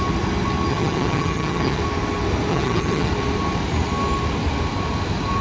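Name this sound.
reversing alarm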